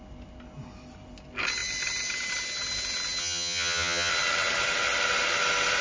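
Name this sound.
polisher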